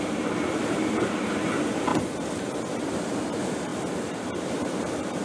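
Steady road and tyre noise of a car cruising at highway speed, heard from inside the cabin, with a low hum under it. There is a single brief click about two seconds in.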